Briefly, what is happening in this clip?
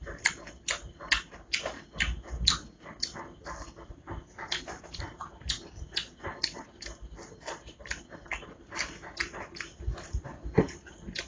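A person chewing a mouthful of rice and curry close to the microphone.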